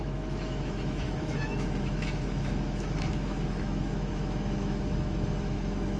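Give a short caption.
Diesel engines of hydraulic crawler excavators running steadily.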